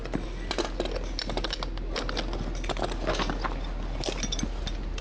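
Metal clinking and knocking: fire hose couplings and a metal dividing breeching with two valved outlets being handled and set down on asphalt, in many short, irregular clinks.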